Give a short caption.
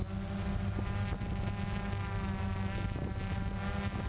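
Quadcopter drone's electric motors and propellers whining, picked up close by the drone's own onboard camera. The whine rises and falls in pitch as the throttle changes.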